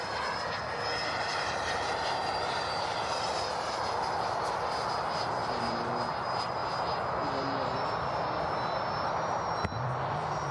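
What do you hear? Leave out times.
Freewing F-18 90 mm electric ducted fan jet flying past, a high fan whine over rushing air.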